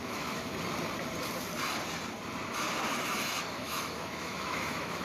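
A steady rushing, hissing noise from a burning building being sprayed with a fire hose, with several louder hissing surges.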